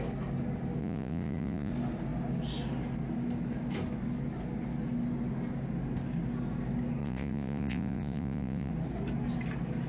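Dover hydraulic elevator's pump motor humming steadily during an upward ride, heard from inside the cab. A few sharp clicks as buttons on the car's panel are pressed.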